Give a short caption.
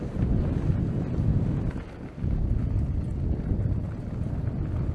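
Fat tyres of an electric recumbent trike rolling over a gravel and dirt trail at about 17 to 20 km/h, with wind buffeting the microphone.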